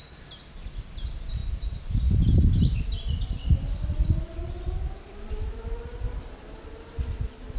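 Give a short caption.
Outdoor pond ambience.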